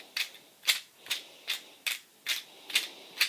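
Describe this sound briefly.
3D-printed plastic crank-and-piston model turned by hand, its plastic parts clicking and clacking as the wheel goes round.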